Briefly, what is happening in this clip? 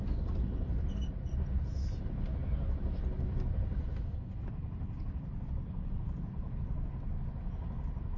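Low, steady rumble of a TGV 2N2 Euroduplex high-speed train heard from inside the passenger coach as it runs along the line, with a few faint clicks.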